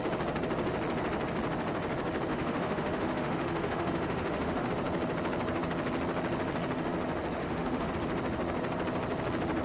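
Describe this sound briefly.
Diesel passenger train running along the line: a loud, steady drone with a few held tones over rumble and clatter.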